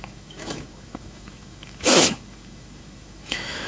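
A single short, sharp burst of breath noise from a person about two seconds in, between stretches of near silence, with a faint breath just before speaking resumes near the end.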